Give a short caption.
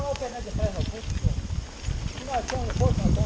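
Mountain bike rattling and thudding over a bumpy dirt trail, with uneven low thumps from the ride and wind noise.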